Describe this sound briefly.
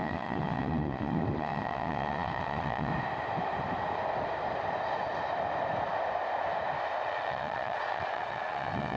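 Class 47 diesel locomotive hauling a train of passenger coaches past, its engine running with a steady whine over the rumble of the train.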